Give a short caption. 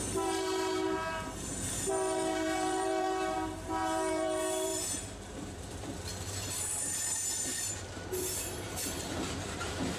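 Canadian National diesel freight locomotive sounding its multi-chime air horn in about a dozen blasts of varying length, over the low rumble of its engine.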